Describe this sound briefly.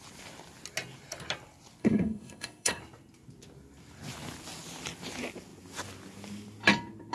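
Steel axle stands being set and adjusted under a raised van beside a trolley jack: a run of sharp metal clinks and knocks, many with a short ringing note, some in quick clusters.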